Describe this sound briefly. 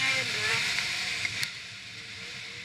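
Ski-Doo Freeride 800 snowmobile's two-stroke engine revving high.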